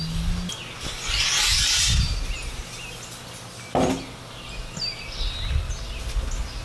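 Steel rebar being handled on a sand bed: a scraping swell about one to two seconds in and one sharp clack near the middle. Small birds chirp now and then.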